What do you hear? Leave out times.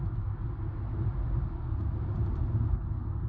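Car driving at steady speed on an asphalt highway: an even low rumble of tyres on the road and engine noise.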